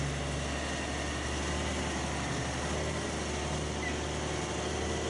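Diesel engine of a loaded log truck running at low revs as the truck and trailer pull slowly past, a steady low engine note.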